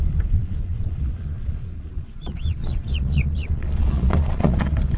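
Wind buffeting the microphone in a steady low rumble, while a bird calls a quick run of about six short, falling chirps a little after the middle. A few light knocks come near the end.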